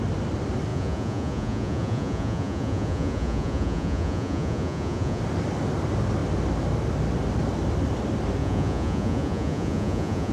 Cervecería Quilmes - Caminata por la Fábrica 1
Caminando por la fábrica de cerveza Quilmes (1).
19 October, 15:00